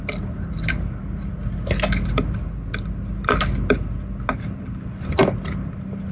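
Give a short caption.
Chipping sparrow and tufted titmouse pecking and cracking seed in a tray feeder right at the microphone: irregular sharp clicks and crunches.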